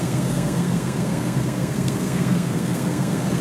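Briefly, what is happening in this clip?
A steady low machine hum with a faint steady whine above it, unchanging throughout.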